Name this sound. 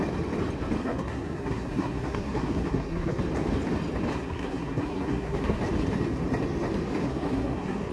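steam train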